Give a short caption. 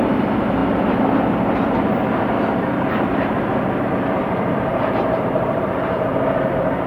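Loaded grain hopper wagons rolling past with a clickety-clack of wheels over rail joints and a run of short rising squeals.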